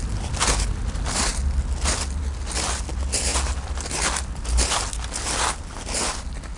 Targ Rakowy, Gdańsk, Polska - IKM picnic 2
Dźwięki nagrano podczas pikniku zrealizowanego przez Instytut Kultury Miejskiej.
Nagrania dokonano z wykorzystaniem mikrofonów kontaktowych.